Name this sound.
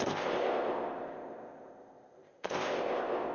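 rifle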